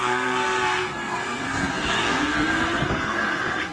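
A cow mooing in one long, drawn-out moo.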